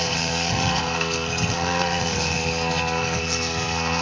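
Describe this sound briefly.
Brush cutter engine running steadily as it cuts rice stalks, its pitch wavering slightly up and down.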